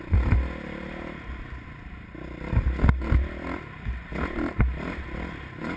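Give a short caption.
Off-road motorcycle engine running and revving unevenly as the bike rides a rough dirt trail, with irregular low thumps of wind buffeting the helmet-mounted microphone and clatter from the bike over bumps.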